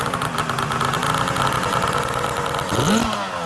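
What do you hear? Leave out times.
Lambretta TargaTwin 275cc twin-cylinder two-stroke scooter engine running on its first start after new carburettor floats were fitted. The throttle is blipped about half a dozen times, the revs rising sharply and falling back between stretches of running.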